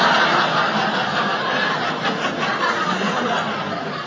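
A theatre audience laughing at a joke, loudest at the start and slowly dying down.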